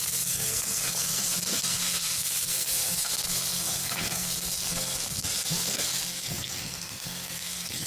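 Beef steak searing in hot oil in a frying pan with garlic cloves and shallots: a steady sizzle with a few light clicks, easing a little in the second half.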